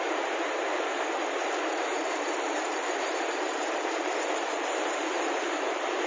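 Loud, steady din of rows of spinning frames running in a mill hall, an even mechanical noise with no distinct beats.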